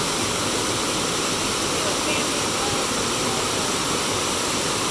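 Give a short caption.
River water running steadily: a continuous, even rush of flowing water.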